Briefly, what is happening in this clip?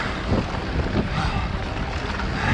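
Wind buffeting the microphone over the rumble of a mountain bike's tyres on a rough dirt singletrack, with scattered clicks and rattles from the bike bouncing over the ground.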